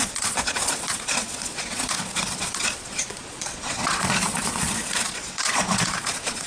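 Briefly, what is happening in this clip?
A knife scraping around the inside wall of a small glazed ceramic pot and through gritty granular soil and roots to loosen a spider plant's root ball.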